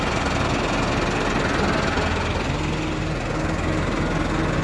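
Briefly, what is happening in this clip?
Tractor's diesel engine running steadily at low speed.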